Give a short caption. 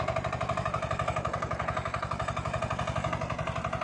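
Kuliglig hand tractor's single-cylinder engine running steadily with a rapid chugging while it tills wet, muddy soil.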